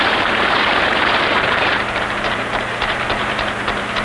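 Water spraying from an irrigation sprinkler nozzle, a rain-like hiss that is strongest for the first two seconds and then thins to scattered ticks of droplets.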